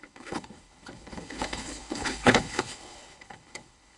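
Plastic taillight parts clicking, knocking and rattling as they are handled and fitted into a VW Vanagon's rear light housing: a string of clicks with the loudest knock about halfway through.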